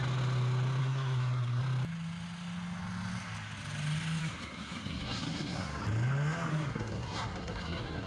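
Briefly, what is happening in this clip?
1980 Yamaha Enticer 300 snowmobile's twin-cylinder two-stroke engine revving as it pulls away across the snow, the pitch climbing.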